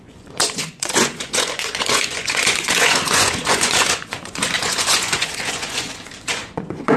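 Clear plastic shrink-wrap crinkling and tearing as it is peeled off a cardboard phone box, a dense rustle lasting several seconds. Near the end come a few knocks, the loudest as the box is turned over on the tabletop.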